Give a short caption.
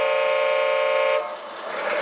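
Radio-controlled construction models working: a steady motor whine with smaller whines rising and falling as the wheel loader and dump truck move.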